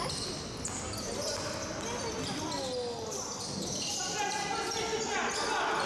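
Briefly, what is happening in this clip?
Basketball game in a sports hall: the ball bouncing on the court floor in repeated thuds as it is dribbled, with players' voices calling out, all echoing in the large gym.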